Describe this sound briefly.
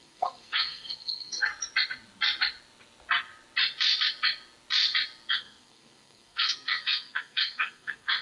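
Chalk writing on a blackboard: irregular runs of sharp taps and short scratchy strokes.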